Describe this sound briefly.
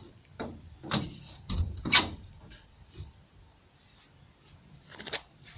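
Rustling and scraping of a woven plastic sack as a cat shifts its weight and grooms on it.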